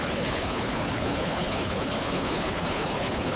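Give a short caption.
A river rushing over rocks in small rapids: a steady, unbroken rush of water.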